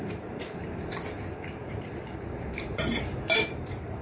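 Cutlery and dishes clinking during a meal, with faint small ticks and then two sharp clinks about three seconds in, half a second apart. The second is the loudest and rings briefly.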